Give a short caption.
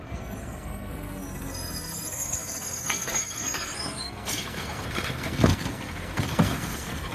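Automated side-loader garbage truck running while its hydraulic arm lifts a green organics cart, tips it into the hopper with several loud bangs, and lowers it back to the curb.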